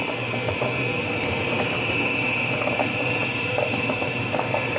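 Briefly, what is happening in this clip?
Stainless-steel colloid mill running steadily under load, grinding tiger nuts into milk, with its slurry recirculating through the return pipe into the hopper; a constant motor hum with a steady high whine.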